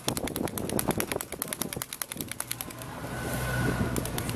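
A rapid, even ticking, about a dozen ticks a second, fills the first half. From about three seconds in, a car engine approaches and grows louder toward the end.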